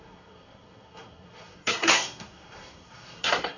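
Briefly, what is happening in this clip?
Internal parts of a Lavazza Espresso Point EP 2100 espresso machine clattering and knocking as they are handled during disassembly.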